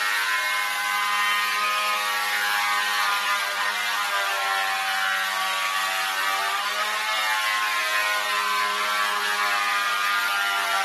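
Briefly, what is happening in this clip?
WEN benchtop thickness planer cutting lumber.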